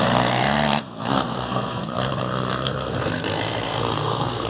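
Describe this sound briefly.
Racing ATV engines revving up and down as the quads run the dirt track, pitch rising and falling with throttle and gear changes, several machines overlapping.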